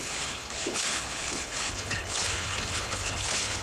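A blade chopping into a banana plant's fibrous stalk to cut down a bunch of raw bananas: three sharp strikes, a little over a second apart.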